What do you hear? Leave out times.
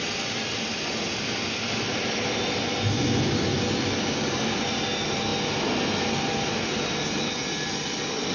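Machinery in a metalworking shop running steadily: a continuous rushing noise with a few constant hum tones.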